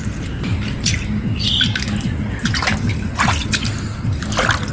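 Wet mud and shallow water squelching and dripping in irregular small splats as bare feet and hands move through the mud of a drained pond.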